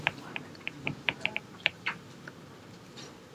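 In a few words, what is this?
stylus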